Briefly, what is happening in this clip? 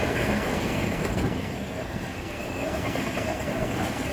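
Freight train cars rolling past at close range: a steady rumble of steel wheels on rail with clickety-clack over the rail joints.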